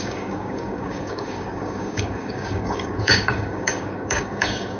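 Close-up eating sounds of a person chewing a mouthful of instant noodles, with five short sharp clicks from about three seconds in, the first the loudest.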